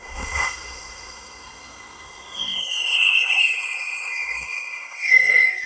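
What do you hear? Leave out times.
Ground screamer firework: a fuse hisses, a pop follows.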